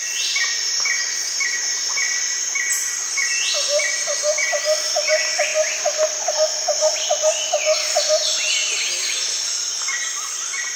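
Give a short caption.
Bush ambience of insects and birds.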